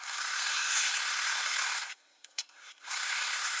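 Sewing machine running, stitching fabric pieces together in two runs: about two seconds, a short stop with a few light clicks, then about another second.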